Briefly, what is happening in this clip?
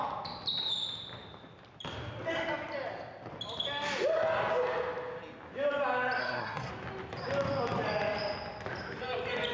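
Indoor basketball game: a basketball bouncing on a wooden gym floor and sneakers squeaking in many short, high chirps as players cut and stop, mixed with players' voices calling out.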